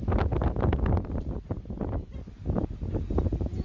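Wind buffeting a phone's microphone, a heavy continuous rumble, with quick irregular rustling and knocks from the phone being handled.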